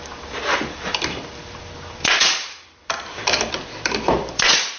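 Brad nailer firing 1-inch brads into a mitered poplar frame corner: two sharp shots about two seconds apart, with lighter knocks of wood being handled between them.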